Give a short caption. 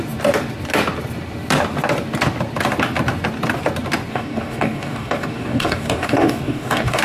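Screwdriver driving the small retaining screw back into a printer's maintenance box: a run of irregular small clicks and ticks of the bit and screw, with a few sharper clicks among them.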